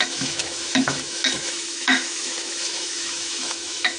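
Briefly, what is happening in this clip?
Cubed chicken breast sautéing in a stainless steel pot, with a soft steady sizzle, while a spoon stirs it and knocks against the pot in irregular clicks.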